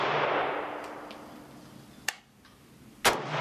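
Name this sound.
rifle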